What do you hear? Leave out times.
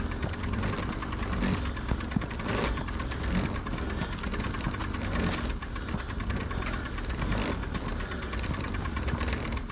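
Steady high-pitched insect chorus.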